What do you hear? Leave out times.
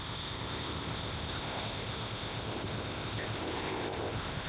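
Crickets chirping at night, a steady high trill.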